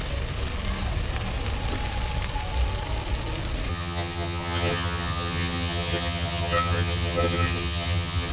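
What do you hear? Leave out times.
Omena, small dried lake fish, sizzling with tomatoes and spices in a metal pot while a spoon stirs them.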